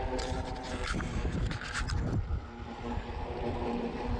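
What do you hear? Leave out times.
Bicycle rolling along at riding speed, with a steady hum that drifts slightly in pitch and wind rumbling on the microphone.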